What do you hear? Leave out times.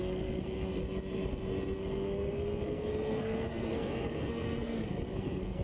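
A vehicle engine running at steady revs over constant wind and road noise.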